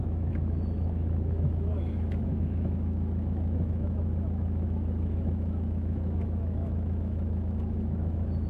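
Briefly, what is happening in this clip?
Car engine running with a steady low hum in slow, stop-and-go street traffic.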